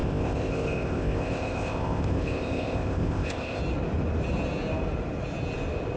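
Large sliding hangar door rumbling along its track as it rolls shut, with a thin high tone over the rumble.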